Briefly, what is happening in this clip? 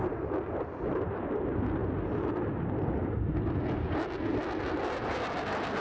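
A USAF F-35A Lightning II's single jet engine at high display power: a loud, continuous roar that shifts in tone as the jet passes and turns overhead.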